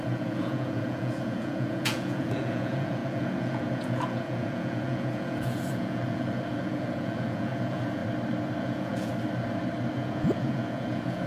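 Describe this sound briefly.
A steady electric appliance hum, as from a cafe machine's motor or compressor, with scattered clinks and clicks of cups and utensils being handled.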